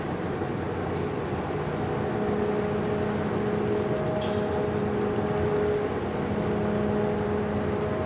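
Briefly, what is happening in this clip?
Ship engines droning steadily.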